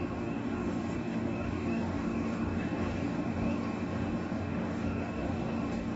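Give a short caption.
A steady low droning hum with no distinct squeaks.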